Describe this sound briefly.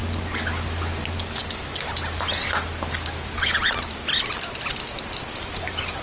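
Dogs playing rough over toys: scattered scuffling and clicking with short high squeaks.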